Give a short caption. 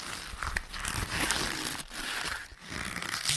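Irregular scraping and rustling from fingers working at the flywheel hub of a miniature model engine.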